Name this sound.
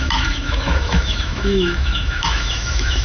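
spoon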